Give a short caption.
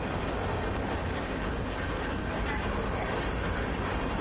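Loaded freight flatcars rolling past at a steady speed: the continuous noise of steel wheels on rail, with no locomotive in it.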